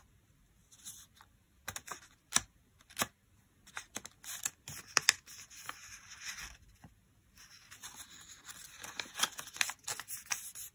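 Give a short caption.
A small square of origami paper being folded and creased by hand: faint crisp rustling and crackling of the paper, with many little snaps and clicks as folds are pressed and opened out.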